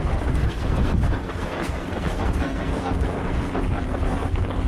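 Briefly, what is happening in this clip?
Horse's hooves on grass under the rider, with wind buffeting the helmet camera's microphone.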